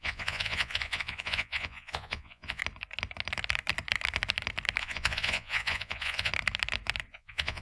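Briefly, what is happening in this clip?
Royal Kludge RK M65 mechanical keyboard in stock form, with its factory foam and lubed switches and stabilizers, typed on fast.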